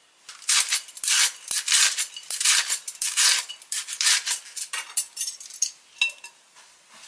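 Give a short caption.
Cabbage being shaved with a hand-held metal slicer, rapid scraping strokes one after another.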